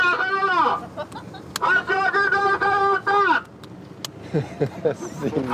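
A man's voice calling out in two long drawn-out shouts about a second apart, each held on one pitch and falling away at the end. Brief speech follows near the end.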